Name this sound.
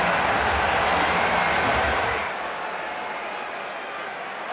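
crowd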